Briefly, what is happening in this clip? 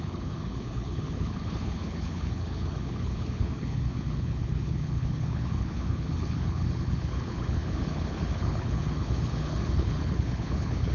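Vintage twin-engine propeller aircraft taxiing with its piston engines running steadily at low power, growing slowly louder as it comes closer.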